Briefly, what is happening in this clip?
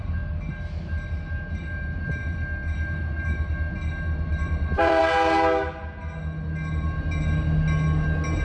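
Level-crossing warning bell ringing steadily as a CN diesel freight locomotive approaches.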